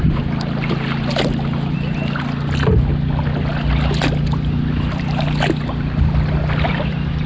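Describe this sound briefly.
Kayak paddle strokes.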